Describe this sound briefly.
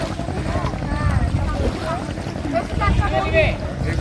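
Indistinct voices of several people talking and calling out in the background, over a steady low rush of wind on the microphone.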